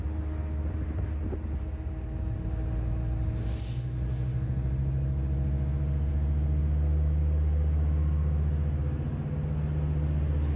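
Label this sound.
diesel locomotive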